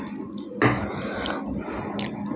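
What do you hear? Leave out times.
Close-up eating sounds of puri dipped in haleem being chewed, with wet mouth clicks and smacks.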